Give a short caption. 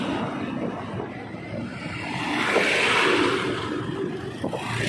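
Riding noise from a moving motorcycle: the engine running under wind rushing over the microphone and road noise, swelling and easing a few times.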